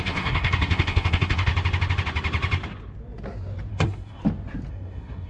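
Electric starter cranking the F1000 formula car's engine in a rapid, even chug for nearly three seconds without it catching, then cutting off suddenly. A couple of sharp knocks follow.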